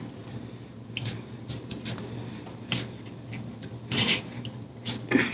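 Close-up eating sounds: a plastic fork picking at food in a cardboard tray, along with chewing, heard as scattered short clicks and scrapes. A louder one comes about four seconds in.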